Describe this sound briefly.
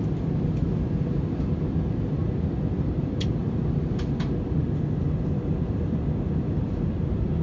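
Steady low roar of engine and airflow noise inside a jet airliner's cabin in flight, heard from a window seat, with a few faint clicks.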